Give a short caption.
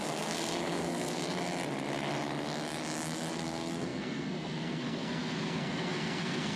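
A pack of 150 cc racing kart engines running together, a dense overlapping buzz whose pitches rise and fall as the karts accelerate and lift for the corners.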